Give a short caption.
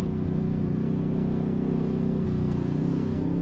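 An engine running steadily.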